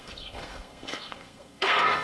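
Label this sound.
chop saw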